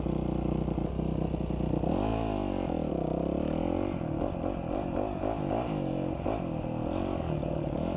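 Dirt bike engine running at a steady pitch, then from about two and a half seconds in revving up and down again and again as it is ridden.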